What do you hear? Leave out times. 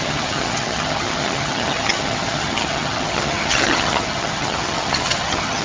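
Steady rush of flowing river water.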